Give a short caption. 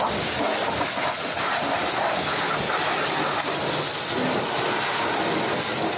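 High-pressure washer jet hissing steadily as it blasts mud off a truck's chassis, tyre and wheel rim, with water spattering.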